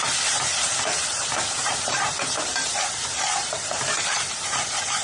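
Metal spoon stirring and scraping a spice paste frying in oil and ghee in a metal pan: a steady sizzle with frequent, irregular sharp clicks of the spoon against the pan. The masala is being fried down (kosha) until the oil separates from it.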